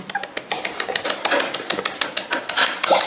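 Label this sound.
puppy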